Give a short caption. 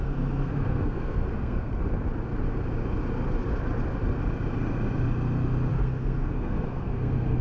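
Kawasaki Versys 650's parallel-twin engine running steadily as the motorcycle rides through city traffic, with wind rush on the microphone.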